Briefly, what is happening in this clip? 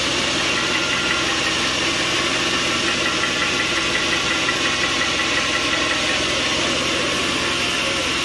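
Band sawmill running, its engine and saw head making a steady mechanical noise.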